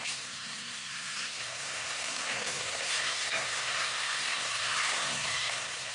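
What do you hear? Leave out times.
Chicken thighs, onions, mushrooms and garlic sizzling as they brown in an enamelled casserole pot, stirred and scraped with a wooden spatula.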